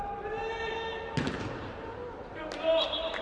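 Soccer players shouting in an echoing indoor hall, with long held calls. A sharp thud of a kicked ball comes about a second in, and several lighter knocks follow near the end.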